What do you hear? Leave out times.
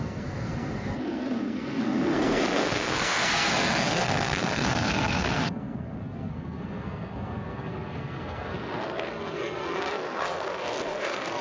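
Fighter jet engines in a run of short clips, the sound changing abruptly several times.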